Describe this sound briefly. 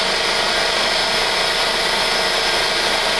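Electric blender motor running at full speed, puréeing a remoulade sauce of chopped vegetables, oil and vinegar: a steady high whine over a rushing noise.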